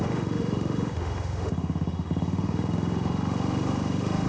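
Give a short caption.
Royal Enfield Bullet single-cylinder motorcycle, fitted with a replacement silencer, running at riding speed with a steady deep exhaust note.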